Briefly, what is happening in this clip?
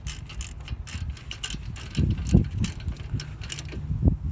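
A hand ratchet clicking in short irregular strokes as the 14 mm caliper bolts are tightened, with a few dull knocks of tool and hand against the brake caliper. A steady low hum runs beneath.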